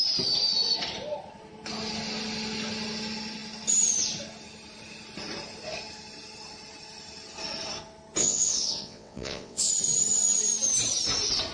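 Terrazzo tile press machine running: a steady low hum from its motor, broken every few seconds by a loud high-pitched squeal that slides down in pitch, four or five times in all.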